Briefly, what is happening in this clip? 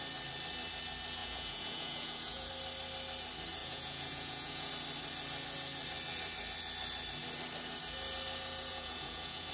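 CNC mill engraving a chequering pattern into wood.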